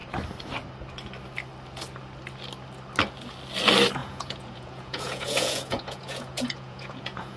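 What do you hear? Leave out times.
A Shih Tzu crunching and chewing a dried pig-ear slice, in irregular bursts with pauses between them, over a faint steady low hum.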